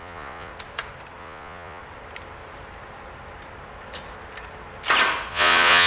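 DeWalt cordless impact driver hammering a bolt home into a caster mount, in a short burst about four and a half seconds in and then a longer one, after a few light clicks of handling.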